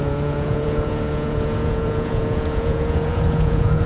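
Hangkai 9.8 hp outboard motor running steadily under power, pushing an inflatable boat up onto plane, with a rush of wind and water. The engine's pitch and loudness rise slightly near the end.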